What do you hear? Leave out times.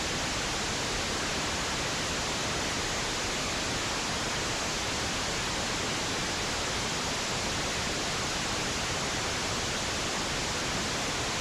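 Loud, steady static hiss like white noise, even and unchanging throughout.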